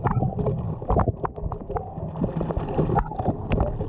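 Water rushing and splashing around a swimmer at the foot of a small waterfall. Many sharp splashes and drops hit close to the microphone over a steady low rush.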